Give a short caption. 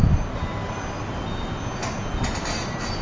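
Steady rumbling background noise of a room.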